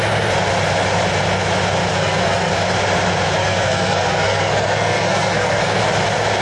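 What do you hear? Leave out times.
Steady drone of heavy construction machinery running at a crane lift, with a low engine hum under a broad noise.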